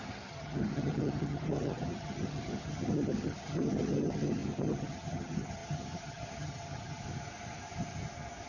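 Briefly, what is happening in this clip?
Autostar I730 LCA motorhome's engine running at low speed as the motorhome manoeuvres slowly.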